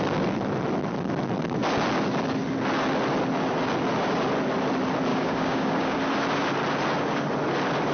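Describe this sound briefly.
Sea-Doo RXP personal watercraft running at speed, its engine and jet drive loud and steady, with the pitch swelling up and back down a couple of times. Water rushes and sprays around the hull, with wind buffeting the microphone.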